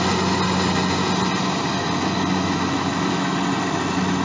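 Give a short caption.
Kubota rice combine harvester's engine running steadily, a constant mechanical drone with a low, even hum.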